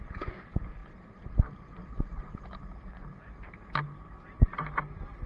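Fire engine running steadily at the fireground, with scattered sharp knocks and clanks of gear being handled close by. The loudest knock comes a little after four seconds in.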